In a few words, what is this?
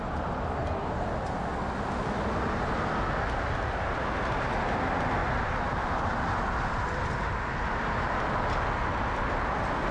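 traffic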